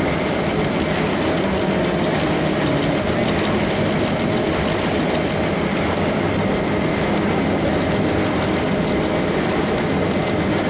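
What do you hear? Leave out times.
YC520RY paper cup printing machine running at speed: a steady, fast mechanical clatter of its rollers and feed that keeps an even level.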